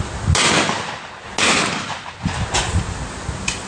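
Two shotgun shots about a second apart, a skeet double, each a sharp report with a short ringing tail.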